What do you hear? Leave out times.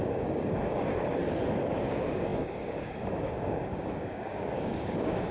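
Wind buffeting the microphone of a camera on a moving bicycle, mixed with tyre and traffic noise.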